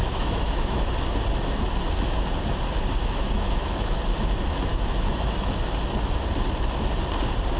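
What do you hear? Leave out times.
Heavy rain beating steadily on a car's roof and windscreen, heard from inside the cabin over the low rumble of the moving car.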